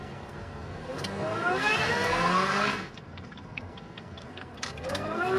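Supercharged 2.2-litre Ecotec four-cylinder accelerating hard, heard from inside the car: engine note and supercharger whine climb steeply in pitch for about two seconds and cut off suddenly. A run of light ticks follows, and a second rising pull starts near the end.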